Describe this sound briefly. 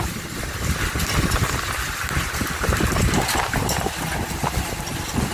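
Gusty storm wind buffeting the microphone.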